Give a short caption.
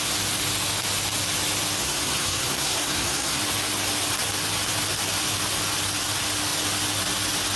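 Chicken and vegetables sizzling in a hot metal pan while being stir-fried. A metal spatula scrapes and clanks against the pan.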